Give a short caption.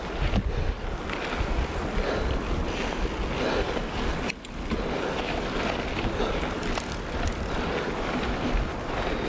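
Wind rushing over the microphone of a mountain bike rider's camera, mixed with the tyres running over dirt and stone and a few short rattles and knocks from the bike.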